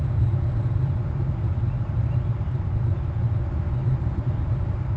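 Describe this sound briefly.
Steady low rumble of outdoor background noise picked up by a wildlife nest camera's microphone, unchanging throughout, with a faint hiss above it.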